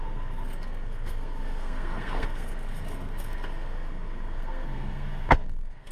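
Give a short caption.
Keys jangling and a few knocks.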